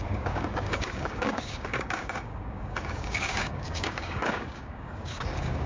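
Skateboard rolling on smooth concrete with a steady rumble of the wheels, broken by several sharp clacks and scrapes of the board and shoes.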